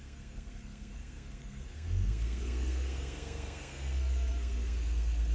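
Nissan Maxima's 3.5-litre V6 engine being revved with no load during a charging-system test. It runs at a steady low rumble, climbs about two seconds in, eases off briefly, then picks up again and holds the higher speed. Even at the higher rpm the alternator is not charging.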